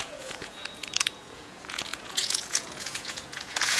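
A dog crunching and chewing food off the ground: a run of sharp crunches and clicks, densest and loudest near the end.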